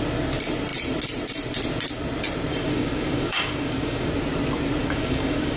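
A metal fork clinking against a small glass bowl, a quick run of about ten light clinks as the saffron-soaked wine is knocked out into the pot, then one sharper clink about three seconds in. A steady low hum runs underneath.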